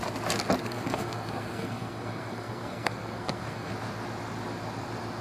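A puppy playing with a rubber balloon: a quick flurry of taps and rubbing about half a second in, then two single sharp clicks a few seconds later, over a steady low hum.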